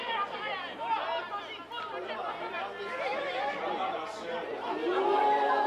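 Overlapping shouts and calls of American football players and sideline teammates on the field, with one loud, long-held shout near the end.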